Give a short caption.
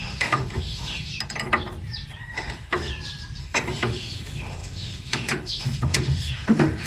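Steel spanners clicking and clinking against a nut and bolt as the knife-drive bolt on a reaper's cutter bar is tightened, in irregular metallic clicks throughout.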